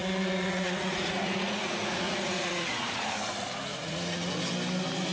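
Racing motor scooters' small engines running hard at high revs as they pass, a steady high engine note. Its pitch drops about two and a half seconds in, then climbs back.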